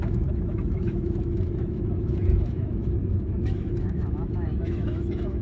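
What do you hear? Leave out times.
Cabin noise of an Airbus A330-200 touching down and rolling out on the runway: a loud, steady low rumble of engines, airflow and wheels.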